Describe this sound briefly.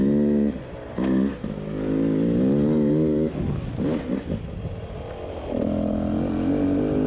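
2022 Beta RR 300's single-cylinder two-stroke engine being ridden hard off-road.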